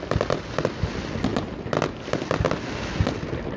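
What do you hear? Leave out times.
Fireworks display: aerial shells bursting overhead in a continuous barrage, with many sharp bangs and crackles in quick succession and no letup.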